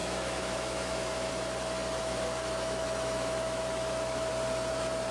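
Bee vacuum's motor running steadily, a constant hum with one strong even tone on top, as it draws bees off the exposed comb.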